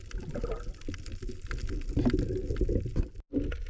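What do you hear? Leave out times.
Muffled water sloshing and gurgling around a camera in the water, a dull low rush with little treble.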